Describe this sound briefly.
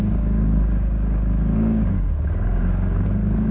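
Engine of an old Honda off-road vehicle running under way, its pitch rising and falling with the throttle a few times.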